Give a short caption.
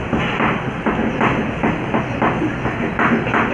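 Chalk tapping on a blackboard in short drawing strokes.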